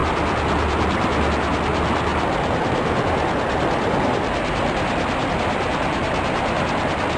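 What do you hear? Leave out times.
Steady rushing of a fast, boulder-strewn mountain creek running white over the rocks.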